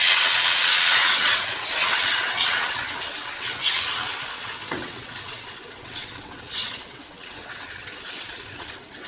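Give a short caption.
Dosa batter sizzling on a hot dosa griddle.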